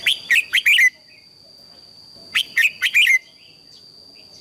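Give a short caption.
Red-whiskered bulbul singing.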